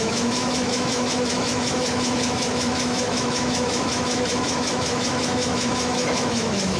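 JL-L2200 kitchen wipe roll production machine running at speed: a rapid, regular mechanical clatter over a steady motor hum. The hum comes in just after the start and dies away near the end as the machine slows.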